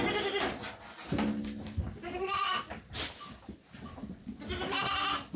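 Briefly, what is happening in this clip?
Goats bleating.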